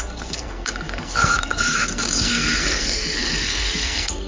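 Aerosol can of oven cleaner spraying foam into a glass jar: a steady hiss of about three seconds that starts about one and a half seconds in and cuts off abruptly near the end. A few light handling clicks come before it.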